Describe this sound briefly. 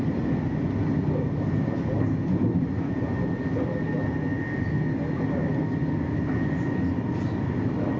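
Intercity train running along the line, heard from inside the driving cab: a continuous rumble of wheels on rail with a steady hum of several tones over it and scattered brief clicks.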